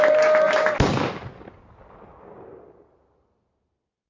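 Crowd cheering and clapping, with one man's voice holding a long shout, cut off by a single sharp thump about a second in; the noise then dies away to silence.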